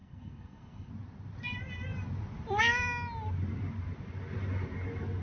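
Orange tabby cat meowing twice: a short faint call about a second in, then a louder, longer one about a second later.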